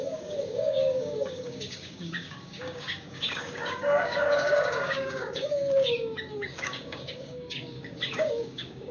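Caged puter doves (barbary/ringneck doves) cooing over and over in low phrases, over a busy morning chorus of short chirps from other songbirds. A rooster crows about three and a half seconds in.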